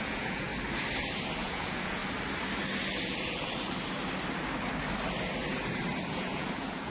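Steady rushing noise of wind on the phone's microphone, swelling and easing a few times.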